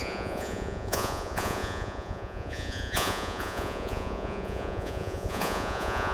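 Badminton rackets striking the shuttlecock during a doubles rally: a sharp crack about a second in, another just after, then one near three seconds and one near the end.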